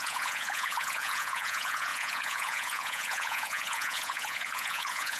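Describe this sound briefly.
Gentle stream running, a steady even rush of flowing water that does not change.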